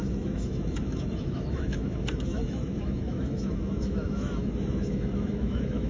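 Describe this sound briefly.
Airliner cabin noise while taxiing: a steady, loud low rumble of the engines and rolling aircraft with a constant hum, heard from inside the cabin.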